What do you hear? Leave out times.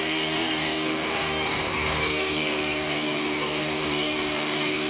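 Racing sportbike engine running hard at track speed, heard from a camera mounted low on the bike.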